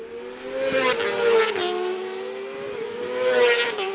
Jacksons Ln, Scarborough, UK - Gold Cup 2020 ...
Gold Cup 2020 ... 600 evens practice ... dpa bag MixPre3 ...
11 September, ~12:00